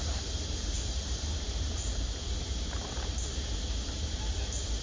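Outdoor background of insects calling: a short high-pitched chirp about once a second over a steady high hum, with a low rumble underneath and a few faint clicks.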